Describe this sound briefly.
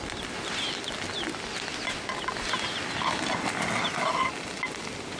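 Metal ladle stirring and scraping thick maize-flour mash (dhido) in a pot.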